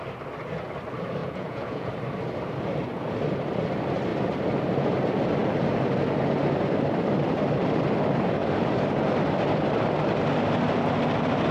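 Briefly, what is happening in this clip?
Boeing B-29 Superfortress's Wright R-3350 radial engines starting up and running.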